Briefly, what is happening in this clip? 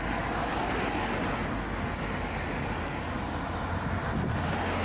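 Car engine running amid road traffic.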